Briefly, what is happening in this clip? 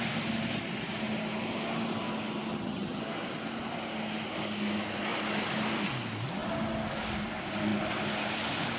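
2007 Kawasaki Ultra LX jet ski running at speed, its engine holding one steady pitch with a couple of brief dips, over the rush of water spray from the hull.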